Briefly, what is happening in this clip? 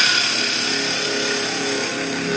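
Wood lathe turning a small wooden spindle while a flat chisel scrapes it: a dry rasping hiss that comes and goes as the tool is pressed in and eased off, with a few short sharp clicks, over a faint steady motor hum.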